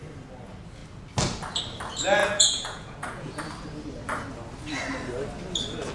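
Table tennis ball being struck by rackets and bouncing on the table in a rally: a run of sharp, irregularly spaced clicks starting about a second in, loudest soon after. A short voice is heard in the middle of the rally.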